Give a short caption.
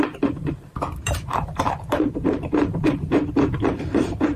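Dry clay chunks being bitten and chewed: a fast, uneven run of sharp crunches.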